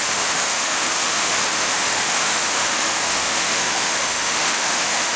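Steady rain falling, an even unbroken hiss.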